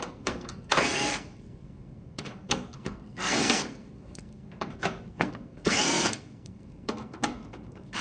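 Milwaukee cordless drill driver backing out screws from a dryer's sheet-metal backsplash panel: four short whirring runs about every two and a half seconds, each rising in pitch as it spins up, with small clicks of the bit on the screws in between.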